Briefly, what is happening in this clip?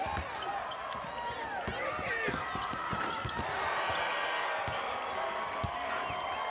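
Live basketball game sound on a hardwood court: a ball bouncing, shoes squeaking in many short chirps, and scattered voices of players and a small crowd.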